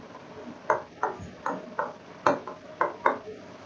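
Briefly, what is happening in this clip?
A dozen or so faint, irregular taps and clicks of a pen tip on the glass of an interactive display as words are written on it.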